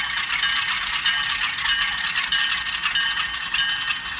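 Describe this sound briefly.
HO scale Alco RS11 model locomotive running on its ESU LokSound DCC sound decoder: the decoder's diesel engine sound comes through the model's small speaker, thin with little low end, along with the mechanism running on the track.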